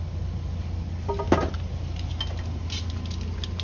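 Clicks and light rattles of trailer hitch hardware being handled: safety chains and the trailer-light wiring cable at the tongue. One sharp click comes about one and a half seconds in, and several lighter clicks follow in the second half, over a steady low hum.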